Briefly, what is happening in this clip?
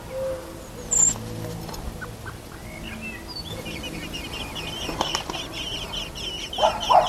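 Common blackbird nestlings begging.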